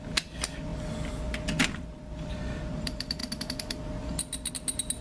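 Rebuilt Barlow 27 two-speed sailboat winch being turned with a winch handle. A few single knocks come first. From about two and a half seconds in there are two runs of quick, ringing pawl clicks, about ten a second, as it ratchets, sounding as a healthy winch should.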